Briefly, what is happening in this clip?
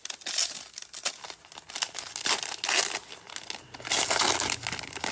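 Plastic cellophane wrapper of a Panini Prizm basketball cello pack crinkling and tearing open by hand, in a run of crackles with louder bursts.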